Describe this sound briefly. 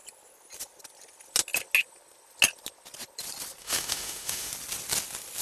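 Paratha frying in oil on an iron tawa.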